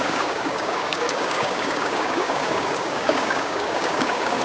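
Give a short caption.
River water flowing past rocks and shelf ice: a steady rush of water with many small splashes and gurgles scattered through it.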